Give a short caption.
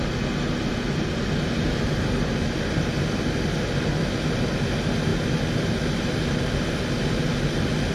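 Takeuchi TB1140 excavator's diesel engine running steadily under work, with a low engine hum.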